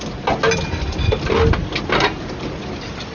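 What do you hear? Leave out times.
Tap water running into a metal kitchen sink while eggs and dishes are rinsed, with scattered clinks and knocks.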